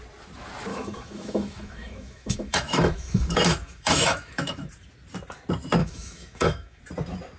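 Metal fire tongs and an aluminium cooking pot knocking and clinking on a wood-fired stove. A run of irregular sharp clanks and scrapes starts after a couple of seconds, loudest just before three and a half seconds in.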